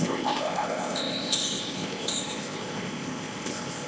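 Gym ambience during a basketball game: a single thud right at the start, then a few short high sneaker squeaks on the court in the middle, over a steady murmur of the hall.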